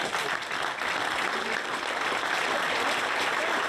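Audience applauding: many hands clapping together at a steady level.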